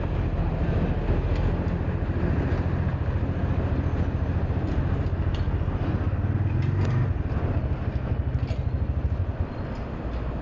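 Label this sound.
fuel pump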